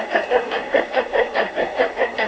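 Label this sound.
model steam locomotive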